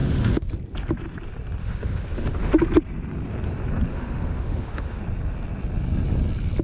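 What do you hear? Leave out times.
Wind rumbling on the camera microphone of a mountain bike riding a dirt trail, with the bike's rattles and a few sharp knocks.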